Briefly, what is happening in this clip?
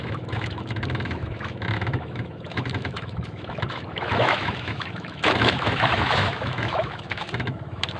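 Small outrigger fishing boat under way: a steady low engine drone, with water rushing and splashing along the hull and wind on the microphone.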